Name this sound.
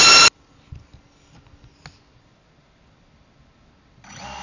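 propeller motor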